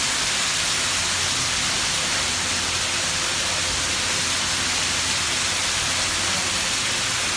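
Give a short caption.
A small waterfall splashing down over rocks in several cascades: a steady rush of falling water.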